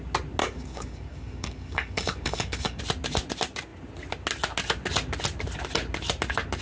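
A deck of reading cards shuffled by hand: a run of quick, irregular card flicks and slaps, with a short lull about halfway through.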